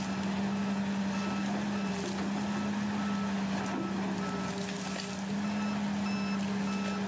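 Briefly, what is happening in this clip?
Hitachi ZX200 excavator's diesel engine and hydraulics running steadily under load, the hum shifting slightly in pitch as the bucket pushes at and digs out a tree. The machine's warning alarm beeps continuously over it, and a few sharp cracks break through now and then.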